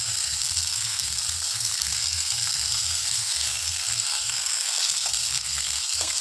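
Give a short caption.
Pomfret fish sizzling as they fry in hot oil in a pan.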